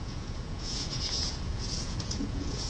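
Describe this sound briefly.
A square of origami paper being folded and creased by hand against a tabletop: a few short rustles and brushing strokes.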